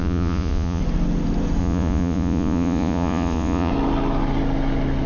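A steady motor hum holding a constant low pitch, with a faint high whine above it that stops about three and a half seconds in.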